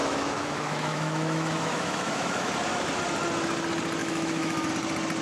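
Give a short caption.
Quad bike (ATV) engine running at idle, its pitch shifting slightly.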